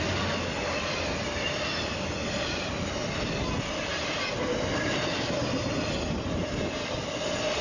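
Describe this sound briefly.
Intermodal freight cars loaded with double-stacked containers and highway trailers rolling past at speed: a steady rumble and rattle of wheels on rail, with repeated clacks as the wheels pass over joints. A steady high tone, likely wheel squeal, runs through it.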